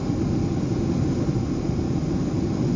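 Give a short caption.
Steady low rumble of a Boeing 767-300ER airliner heard from inside the cabin, engine and air noise, with faint steady tones above it.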